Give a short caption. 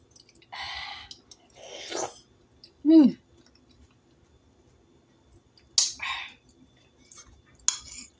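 Close-up eating sounds: chewing and wet mouth sounds of soft tofu in soy sauce, with a metal spoon clicking against a ceramic plate several times.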